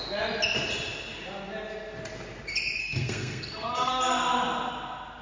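Badminton rally in a reverberant sports hall: a sharp racket strike on the shuttlecock just after the start, then short squeaks of trainers on the wooden court floor. A player's voice calls out near the end.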